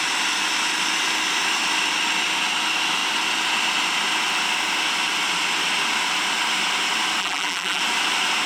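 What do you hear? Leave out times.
Electric food processor running steadily, blending flour and non-alcoholic beer into a batter.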